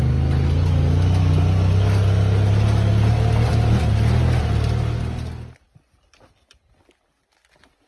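Off-road vehicle's engine running loudly and steadily while it drives up a rough, rocky dirt track. About five seconds in it cuts off abruptly, leaving faint scattered footsteps on rocky ground.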